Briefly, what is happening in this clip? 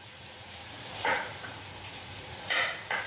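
Kitchen knife cutting carrots on a wooden cutting board.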